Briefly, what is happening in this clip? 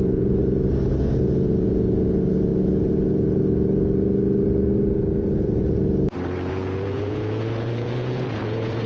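Inline-four sport bike engine running hard at speed, its pitch climbing and dropping back sharply at gear changes.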